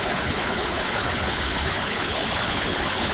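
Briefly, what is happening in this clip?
Atlantic surf breaking on a reef and washing up a pebbly beach, a steady wash of waves, with wind rumbling on the microphone now and then.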